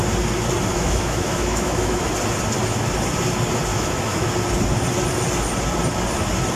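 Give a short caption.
Motor boat under way: its engine rumbling steadily with a faint constant hum, under the rush of the churning wake and wind.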